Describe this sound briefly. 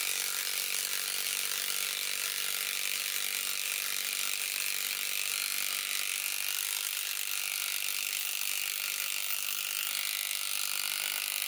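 Flex FX1451 mid-torque cordless impact wrench hammering steadily as it drives a six-inch lag bolt into a log.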